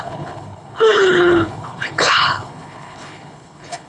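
A person's breathy gasps and exclamations of shock: a short gasp at the start, a longer one with a falling pitch about a second in, then another short burst.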